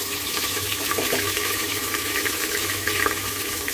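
Ground spice masala hitting hot mustard oil in a pressure cooker and sizzling with a steady hiss, with a couple of light knocks about a second in and near the end.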